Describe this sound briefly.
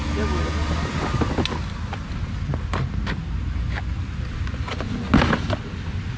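Items being handled and shifted in cardboard boxes.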